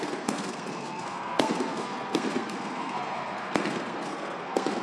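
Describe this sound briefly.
A series of about eight sharp cracks or bangs at irregular intervals, each with a short echo, in a large hall.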